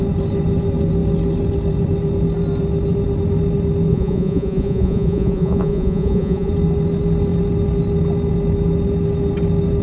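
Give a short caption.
Jet airliner cabin noise while taxiing: the engines at idle make a steady rumble with a constant hum tone, heard from inside the cabin.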